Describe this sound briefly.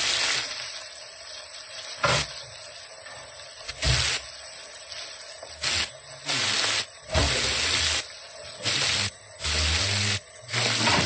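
Breaded Black Sea gobies frying in hot oil in a pan.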